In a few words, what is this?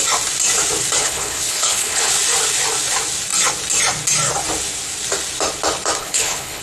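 frying food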